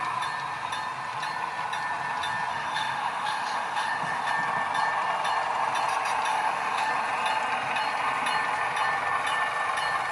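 Model railroad diesel locomotive and freight cars rolling slowly along the track: a steady running whir with a regular run of light clicks as the wheels cross the rail joints.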